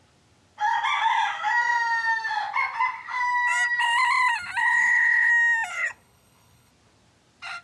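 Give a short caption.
A cow mooing.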